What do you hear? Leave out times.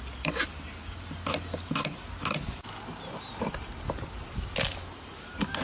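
Garlic being peeled and trimmed by hand with a small paring knife over a wooden cutting board: a scattering of sharp clicks and taps of blade, papery skins and cloves against the wood.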